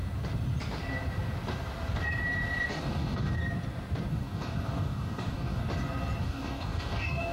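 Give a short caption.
A train of empty MGR coal hopper wagons, pushed by a class 56 diesel, rolling past with a steady low rumble and repeated clicks and clatter from the wheels over the rail joints. Now and then the wheels squeal in thin, high tones.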